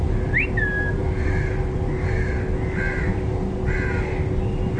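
Birds calling: a sharp upward whistle running into a short level note about half a second in, the loudest sound, then five harsh calls spaced about a second apart.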